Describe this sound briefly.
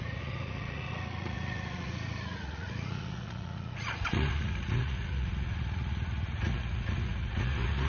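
Large touring motorcycle on low-speed manoeuvres, its engine pitch rising and falling again and again as the throttle opens and closes.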